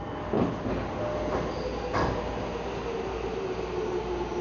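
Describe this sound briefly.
A Toei Shinjuku Line commuter train's sliding doors opening at a station stop.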